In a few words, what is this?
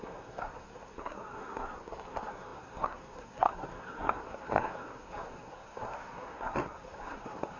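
footsteps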